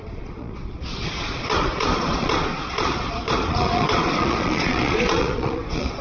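Airsoft guns firing single shots indoors: a string of sharp cracks roughly half a second apart, starting a little under one and a half seconds in.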